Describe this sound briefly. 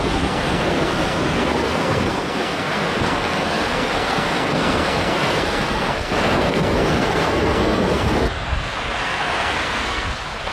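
Water rushing and splashing along the hull of a sailing yacht making about 8 to 9 knots on a bouncy beam reach, with wind buffeting the microphone.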